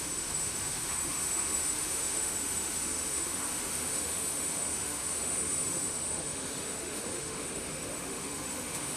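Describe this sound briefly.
Steady rush of noise with a constant high whine from a parked Boeing 757 on the airport apron, its main engines not yet started.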